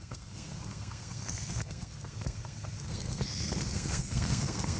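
Wind buffeting the microphone as a choppy low rumble, with a few faint clicks; a higher hiss swells about three seconds in.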